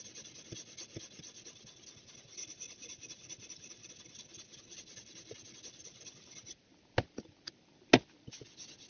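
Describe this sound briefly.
A sharpening stone on the guide arm of a Hapstone R2 sharpener being stroked along a clamped steel knife edge: a steady scratchy rasping.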